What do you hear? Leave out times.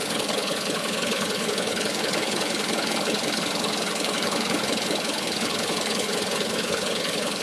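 A car engine idling steadily, heard from in front of the car.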